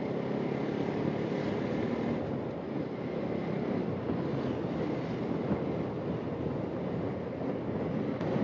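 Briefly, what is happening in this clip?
Motorcycle engine running under way.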